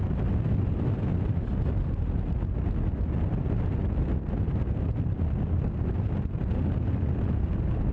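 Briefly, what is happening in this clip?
Wind buffeting the microphone of a camera mounted on a pedal car moving at racing speed, mixed with the rumble of its wheels on the tarmac track. The result is a steady, low noise.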